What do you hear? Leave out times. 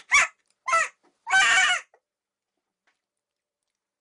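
A man whimpering and squealing in short high yelps.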